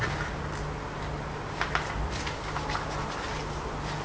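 Handling noise from a white 3D-printed TPU phone case: a few faint clicks and rubs as it is worked over by hand, above a steady low hum.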